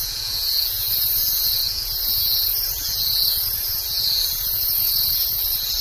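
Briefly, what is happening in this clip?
Insect chorus.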